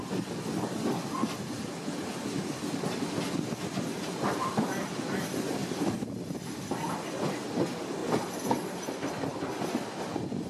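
Heritage passenger carriage rolling along the track, its wheels clattering irregularly over the rails with a steady running rumble, heard from the carriage window.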